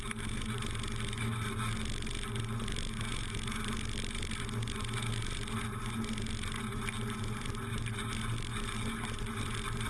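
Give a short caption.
Steady ride noise of a beach cruiser bicycle picked up by a handlebar-mounted camera: wind on the microphone and the tyres rumbling over stone paving, under a constant drone.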